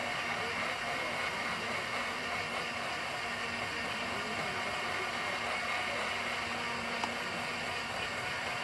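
Electric countertop blender running steadily, its motor whirring at one even pitch as it blends a liquid drink in the jar.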